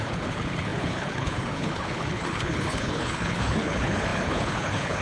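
Steady hall ambience at a model railway exhibition: an even background rumble with a low murmur of distant voices, and a sharp knock right at the end.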